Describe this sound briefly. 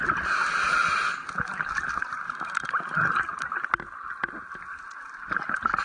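Muffled underwater sound picked up by a diver's camera.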